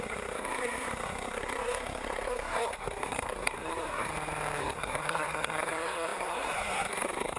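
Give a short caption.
Onboard sound of an IAME 125cc two-stroke racing kart engine at full race pace, its pitch climbing steadily along each straight and falling off sharply into each corner, over and over.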